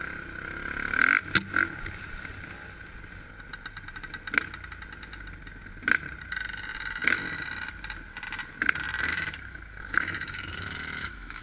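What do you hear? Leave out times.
Dirt bike engine running as it is ridden over a rough dirt trail, heard up close from a camera on the bike, with many sharp knocks and clatter.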